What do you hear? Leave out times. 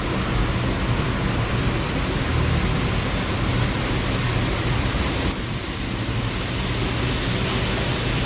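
Steady hiss with a faint low hum from N-gauge model trains running on a layout's track.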